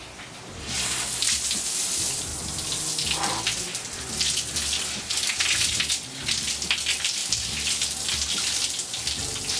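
Outdoor shower coming on about half a second in, then a steady hiss of falling water spraying and splashing onto a person, rising and falling as he moves under the stream.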